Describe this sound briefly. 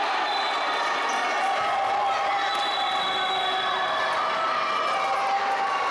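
Many young players and spectators shouting and calling out at once in a reverberant sports hall, with a futsal ball bouncing and being kicked on the wooden court.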